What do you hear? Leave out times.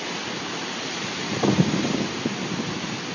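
Ocean surf on the shore with wind buffeting the microphone.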